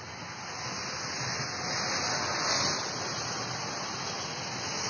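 Steady rush of rainwater flowing along a concrete storm drain, swelling louder about two to three seconds in.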